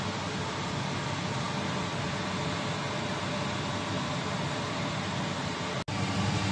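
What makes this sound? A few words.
mechanical hum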